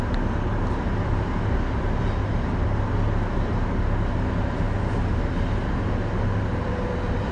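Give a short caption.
Tokyo Metro 02 series subway car running at speed, heard inside the passenger cabin: a steady low rumble of wheels and running gear, with a faint whine coming and going.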